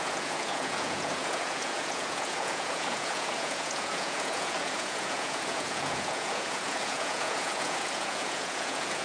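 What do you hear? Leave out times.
Steady rain falling, an even hiss of many small drops pattering.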